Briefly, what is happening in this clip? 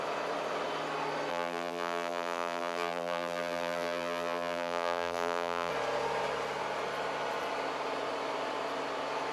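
Kubota 75 hp tractor's diesel engine running steadily under load while rotary tilling, heard from inside the cab.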